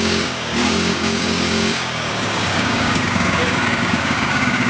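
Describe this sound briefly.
Small single-cylinder gas engine being started.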